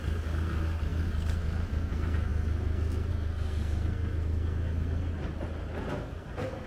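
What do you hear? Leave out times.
Engine of a flatbed truck running steadily with a low hum. It grows louder.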